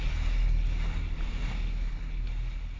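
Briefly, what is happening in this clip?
Wind buffeting a GoPro's microphone over rushing water from a boat moving across open sea.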